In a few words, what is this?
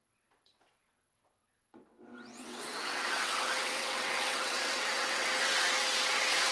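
hand dryer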